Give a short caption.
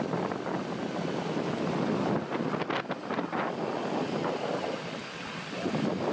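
Traffic noise heard from a moving vehicle: motor scooters running alongside, with wind rushing over the microphone.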